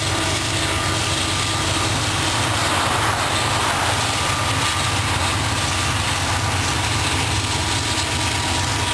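Steady low rumble of a car driving, heard from inside the car as it paces a freight train, with a faint steady whine above it.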